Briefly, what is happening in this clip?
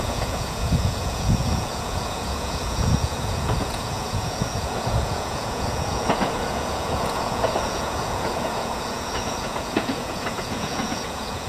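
Insects chirping in a regular pulse over quiet open-air ambience.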